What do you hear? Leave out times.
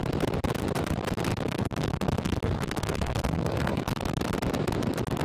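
Motorcycle riding at road speed, heard as a steady rush of wind over the microphone with engine and road noise underneath.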